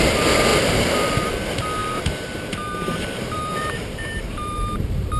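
Paragliding variometer beeping: short steady tones about one to two a second, with a couple of higher-pitched beeps about three and a half seconds in. Wind rumbles on the microphone underneath.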